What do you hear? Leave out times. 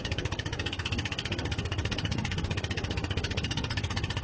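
Bangka outrigger boat's engine running steadily under way, loud and unchanging, with a fast even beat.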